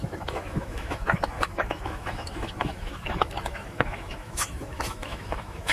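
Close-up chewing of a sausage: wet mouth smacks and many irregular small clicks, with a few sharper smacks in the second half.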